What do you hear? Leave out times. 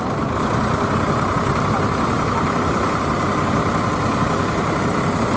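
Several vintage tractor engines running at low speed as the tractors drive slowly past, a steady rumble with a fast, even firing beat.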